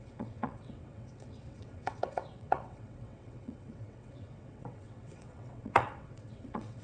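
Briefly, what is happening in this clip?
A utensil knocking and scraping against a bowl and a glass baking dish as thick cream-cheese filling is scooped out.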